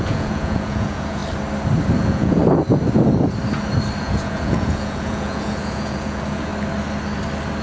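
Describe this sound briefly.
Giant pendulum fairground ride running empty on a test cycle: its drive machinery gives off a steady mechanical hum and rumble as the arm swings.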